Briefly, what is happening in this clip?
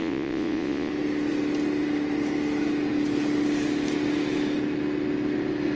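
Bandit 15XP drum wood chipper running with a steady, loud hum.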